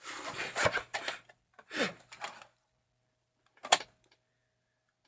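VHS tapes in plastic cases being handled and slid along a shelf: two stretches of rubbing and scraping, then a single sharp click about three and a half seconds in.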